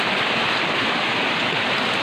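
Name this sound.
stream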